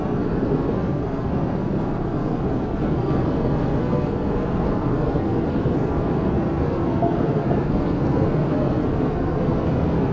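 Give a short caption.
Steady road and wind noise of a police cruiser driving at well over 100 mph.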